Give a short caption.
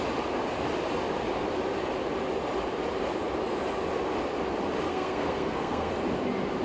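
Moscow Metro 81-717/714-type subway car running at speed through a tunnel, heard from inside the car: a steady loud rumble of wheels and running gear.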